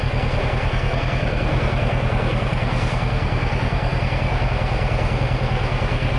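Kawasaki Versys 650's parallel-twin engine idling with a steady, even pulse while the motorcycle stands still.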